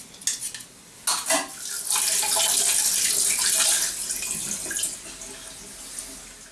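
A few light knocks, then a wall tap running into a stainless-steel sink as hands are rinsed under the stream. The water sound fades out near the end.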